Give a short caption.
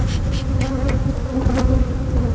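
Honeybees buzzing in a steady hum around an opened hive, with a low rumble underneath and scattered knocks and clicks as the hive's frames are worked.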